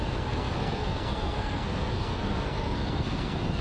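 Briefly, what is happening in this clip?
A Sodi rental kart's engine running hard along a straight, heard from on board.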